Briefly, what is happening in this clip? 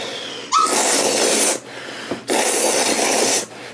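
A person slurping noodles out of a bowl of spicy red soup: about six long slurps in a row with short pauses between.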